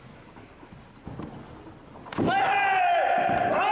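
A sharp impact about two seconds in as the karate fighters clash, followed at once by a loud, long shout: a kiai, with the referee's call joining in.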